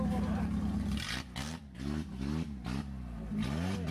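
Off-road trail buggy's engine running steadily, then revved in short rising bursts about twice a second from about halfway through.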